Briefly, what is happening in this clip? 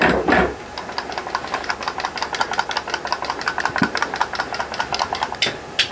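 A series of sharp, irregular clicks and ticks.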